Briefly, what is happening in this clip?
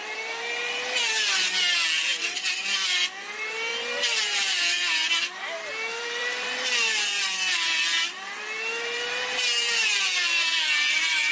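Electric hand planer shaving a log beam in repeated passes. Its motor whine dips in pitch as the blades bite into the wood and rises again as they free, over and over.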